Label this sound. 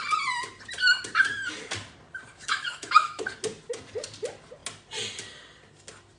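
dog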